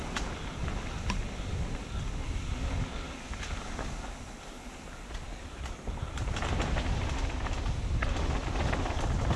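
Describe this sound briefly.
Mountain bike descending a dirt singletrack: chain and frame rattling, with frequent sharp knocks as the wheels hit bumps and roots.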